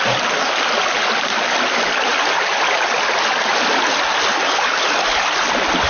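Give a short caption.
Small river flowing steadily over shallow riffles around a kayak.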